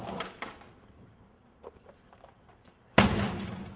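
Skateboard wheels rolling on a concrete sidewalk with a few light clicks, then a single loud, sharp impact about three seconds in, the board striking the ground, which rings out and fades over about a second.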